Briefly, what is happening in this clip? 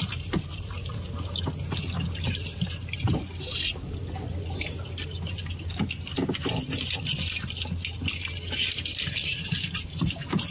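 Water dripping and splashing, with many irregular small clicks and taps, as a baited crab line is hauled up out of the river; a faint steady low hum runs underneath.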